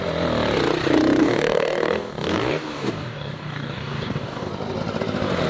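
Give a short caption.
Enduro dirt bike engines revving hard and dropping back, again and again, the pitch sweeping up and down.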